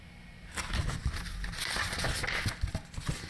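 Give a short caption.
Pages of a thin picture book being turned and handled.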